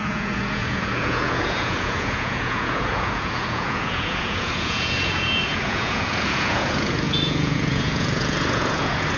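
Road traffic on a highway: cars and motorcycles passing close by, with a steady rush of engine and tyre noise. Engine hum swells as a vehicle goes past near the end.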